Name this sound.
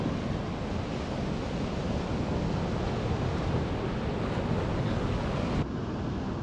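surf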